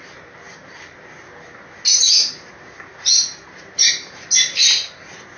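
Pet finch chirping: a run of about five short, high chirps, starting a little under two seconds in.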